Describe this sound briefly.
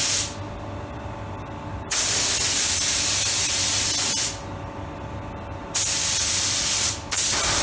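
Compressed-air hiss of a Sata 5000 RP spray gun with a 1.2 mm nozzle spraying clear coat in passes. The hiss cuts off briefly several times between strokes as the trigger is released, over a steady low hum.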